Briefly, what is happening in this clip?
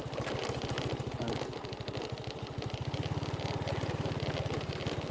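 Small motorcycle engine running steadily at low speed on a rough dirt track, with the bike rattling and clicking over the ground.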